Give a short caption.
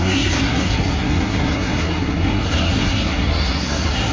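Freight train of hopper wagons rolling away: a low rumble that slowly fades.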